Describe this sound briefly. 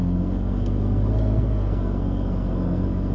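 2022 Toyota Tundra's twin-turbo 3.4 L V6 with a cat-back exhaust and cold air intake, heard from inside the cab while accelerating at moderate throttle: a low engine and exhaust drone that swells and rises in pitch a few times.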